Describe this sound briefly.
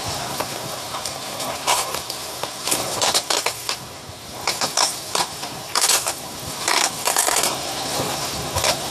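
Adhesive tape ripped off the roll in a series of short, sharp tears, with cardboard being handled and wrapped around the forearm.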